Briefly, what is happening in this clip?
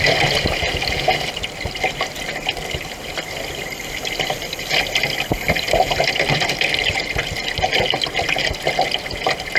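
Canoe paddles dipping and pulling through river water, with irregular splashes and water rushing along the hull of a racing canoe under way.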